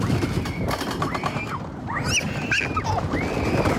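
Riders screaming and shrieking on a fast amusement ride: a string of short, rising and falling cries, one climbing high about two seconds in. Under them is a steady rush of wind buffeting the microphone.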